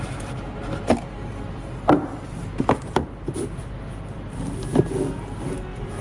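A cardboard smartwatch box being handled and opened: rubbing and about six short knocks as it is pulled open and set down on the table, the loudest a little before the middle.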